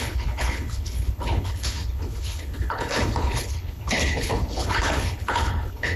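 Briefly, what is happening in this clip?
Handling noise as chandelier wires are pulled by gloved hands through a metal nipple and the metal fittings are handled: irregular small clicks, clinks and rustles.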